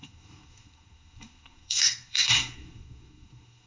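Pull tab of an aluminium drink can of carbonated punch-and-vodka cracked open about two seconds in: a short hiss of escaping carbonation, then two sharp clicks close together.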